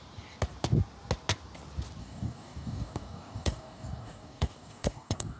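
Football being kicked repeatedly while juggled: a string of about ten sharp thuds of foot on ball, some coming in quick succession. Near the end a faint high tone slides upward and holds.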